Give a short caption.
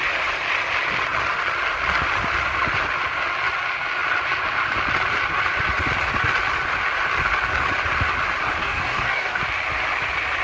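Wind rushing over the microphone and wheels rolling on asphalt during a fast downhill ride.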